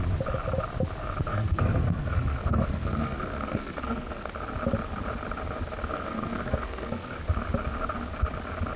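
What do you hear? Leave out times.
Handling noise from a hand-held phone: low rumbles and a few sharp knocks.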